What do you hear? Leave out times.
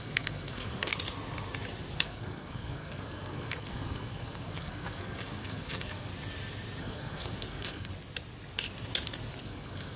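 A utility knife cutting thin plastic bottle and the plastic being handled: irregular small clicks and crinkles over a low steady hum.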